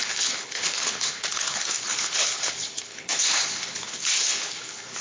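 Fine salt pouring from a cardboard carton into a plastic bowl: a hissing patter of grains on plastic that breaks off about three seconds in and then starts again.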